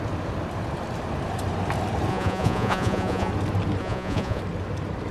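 Steady low vehicle-like hum, with a few light clinks as a glass bowl and lid are handled with oven mitts.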